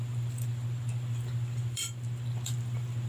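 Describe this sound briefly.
A person eating by hand from a plate makes scattered light clinks and clicks of dishware.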